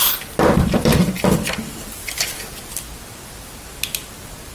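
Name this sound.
electric screwdriver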